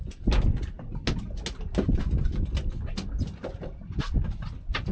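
Irregular sharp clicks and knocks, the kind made by fishing tackle and gear being handled on deck, over a steady low rumble.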